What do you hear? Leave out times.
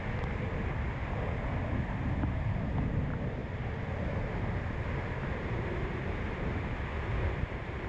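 Sgwd yr Eira waterfall in heavy flood, heard from behind the falling curtain: a loud, steady roar of falling water, with spray and wind buffeting the microphone.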